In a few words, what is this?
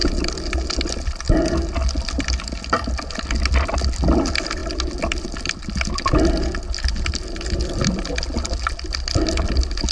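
water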